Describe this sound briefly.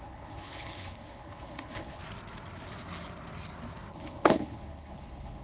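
Tissue paper rustling and a cardboard shoe box being handled as hands rummage inside it.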